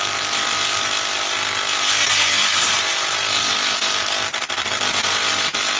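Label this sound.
table saw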